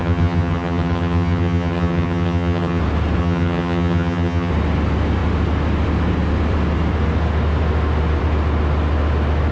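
Ship's engine-room machinery running: a loud, steady low drone with a constant hum and no change throughout.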